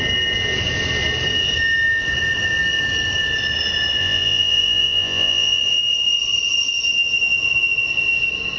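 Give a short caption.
Norfolk Southern trailer-on-flatcar freight cars rolling past on a curve: a steady rumble of the wheels on the rails.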